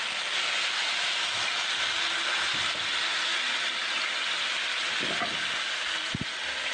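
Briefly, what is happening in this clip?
Whole marinated chicken sizzling in a hot, oil-greased grill pan: a dense, steady frying hiss.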